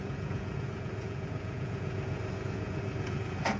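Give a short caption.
LS XU6150 tractor's diesel engine idling steadily, with a few short knocks of the hitch hardware.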